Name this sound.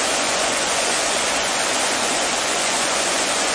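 fountain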